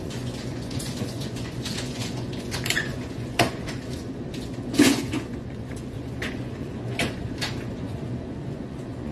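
Kitchen cleaning clatter: scattered knocks and clicks of things being handled, the loudest about five seconds in, over a steady low hum.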